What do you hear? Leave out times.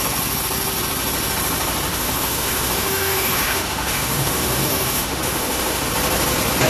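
Homemade bandsaw mill running steadily with a continuous machine drone as teak boards are ripped through the blade. A few short knocks break through.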